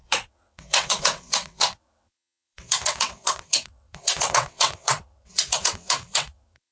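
Small magnetic balls clicking sharply as blocks of them are snapped together end to end, in about five quick runs of clicks separated by silent gaps.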